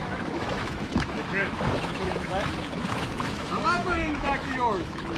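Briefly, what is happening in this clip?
Kayak paddling on a lake: paddle strokes and water against the hull, with wind buffeting the microphone and several people talking indistinctly in the background.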